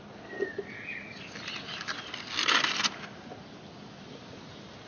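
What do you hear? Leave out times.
Small birds chirping in short high phrases over a quiet outdoor background.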